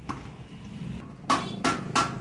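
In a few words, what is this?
hammer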